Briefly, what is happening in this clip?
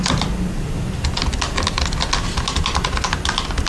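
Fast, continuous typing on a Keychron K1 V4 low-profile mechanical keyboard with brown switches, a steady stream of key clacks heard as a typing sound test.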